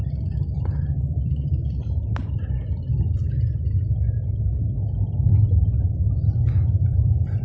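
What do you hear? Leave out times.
Steady low rumble of wind and rolling noise on the microphone of a bike-mounted or handheld camera while riding, with scattered light clicks and ticks.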